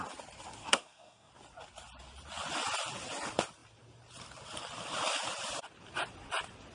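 A blade chopping into a banana plant's stem: four sharp chops, two of them close together near the end, with rustling of dry banana leaves and stem sheaths between them. A brief falling swish opens it, the loudest sound here.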